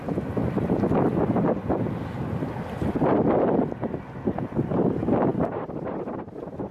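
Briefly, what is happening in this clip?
Wind buffeting the microphone.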